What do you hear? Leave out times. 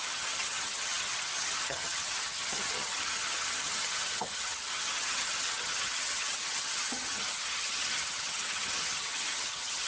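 Shredded cabbage sizzling steadily in a hot pan as it is stir-fried with a wooden spatula, with a few faint knocks of the spatula against the pan.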